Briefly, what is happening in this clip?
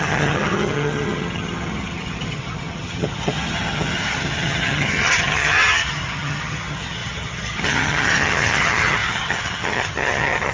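Enduro dirt bikes racing along a dirt track, their engines revving up and down as the riders approach and pass, with several louder swells.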